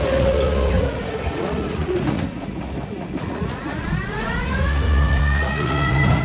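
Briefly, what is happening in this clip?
Glass-bottom tour boat's drive motor whining.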